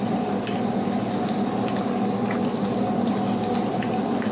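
Cat eating wet cat food off a plastic plate: soft, irregular wet smacking and clicking chews over a steady background hum.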